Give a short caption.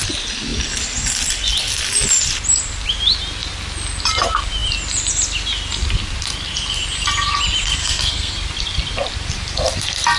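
Chapathi-wrapped banana rolls frying in a little oil on a large iron tawa.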